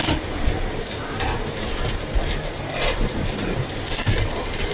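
Pakoras deep-frying in hot oil: faint sizzling with scattered crackles and pops, the loudest just at the start as a dollop of batter is dropped into the oil and again about four seconds in.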